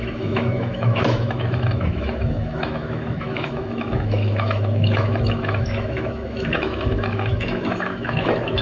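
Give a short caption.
Sibs drip coffee maker brewing: the water heater boils and sputters while coffee drips and gurgles into the glass carafe, a steady low hum under a continual patter of small pops and crackles.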